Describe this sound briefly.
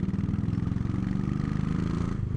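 Royal Enfield Classic 500 single-cylinder engine and exhaust heard from the saddle while riding.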